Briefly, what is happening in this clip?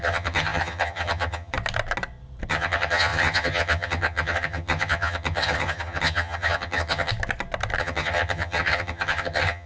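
Fast typing on a handwired full-size mechanical keyboard with Outemu Silver switches and 3D-printed keycaps: a dense, even run of key clacks.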